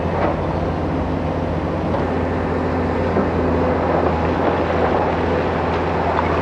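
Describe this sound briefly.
Hitachi 350 excavator's diesel engine running with a steady low drone.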